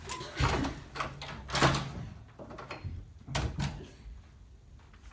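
A room door knocking and thudding as it is pushed open and swings shut: a handful of sharp knocks over a few seconds.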